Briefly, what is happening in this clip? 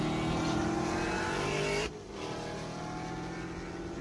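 A car engine heard from inside a car's cabin, accelerating hard: its note holds steady.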